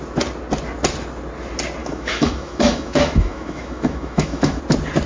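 A small glass tumbler pressing and tapping buttered chocolate-biscuit crumbs down into the base and against the sides of a metal cake ring. It makes a string of soft, irregular knocks, loudest about three seconds in.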